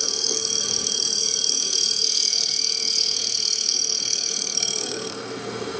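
Abrasive Machine Tool Co. 3B surface grinder's 12-inch wheel grinding a steel knife blade on a hand-fed pass, a steady high hiss over the hum of the running spindle. It is a heavy cut, about 10 to 15 thousandths of an inch deep. The grinding hiss fades out about five seconds in as the blade clears the wheel, and the spindle hum runs on.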